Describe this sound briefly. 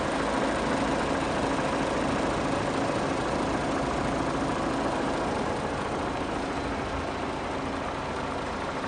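DAF XF106 tractor unit's PACCAR MX-13 six-cylinder diesel idling steadily.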